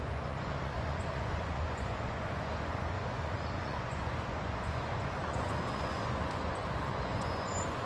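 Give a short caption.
Outdoor insect chorus.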